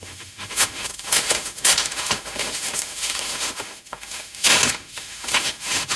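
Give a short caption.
Gerber EAB stainless folding utility knife's fresh replaceable blade slicing through paper in an irregular series of short cutting strokes, with paper rustling between them.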